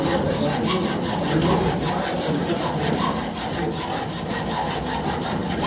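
Hacksaw cutting a metal door lock with quick, steady back-and-forth strokes: the strong-room key is lost, so the lock is being sawn off.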